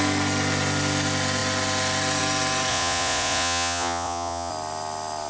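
Woodland Mills portable bandsaw mill running at speed, with a steady engine note and the hiss of the spinning band blade. About four seconds in the revs fall away and the mill settles to a lower, quieter running note.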